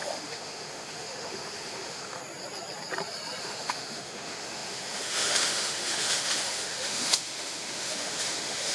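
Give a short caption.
Insects trill in a steady high-pitched drone.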